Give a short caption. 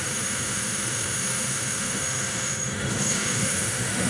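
JetCat P180 model jet turbine running on the ground with a high whine.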